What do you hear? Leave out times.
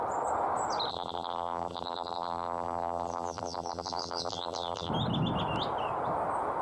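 A leaf warbler singing short phrases of quick, high notes, several of them tumbling downward, over a steady rushing background noise.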